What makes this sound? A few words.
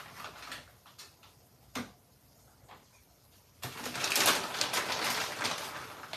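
plastic bag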